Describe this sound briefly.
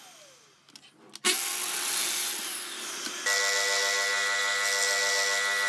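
Scroll saw running at a steady speed, its reciprocating blade giving a steady pitched buzz as it cuts wood.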